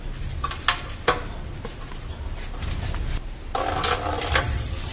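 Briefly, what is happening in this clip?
Baking soda sprinkled onto a rusty steel knife blade in a metal sink, with small ticks of falling grains.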